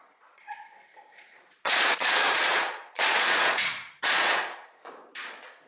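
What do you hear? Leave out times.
Nailing into wooden wall framing: quiet knocks of boards being set in place.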